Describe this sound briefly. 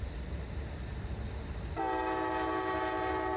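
Norfolk Southern freight train's diesel locomotives rumbling steadily.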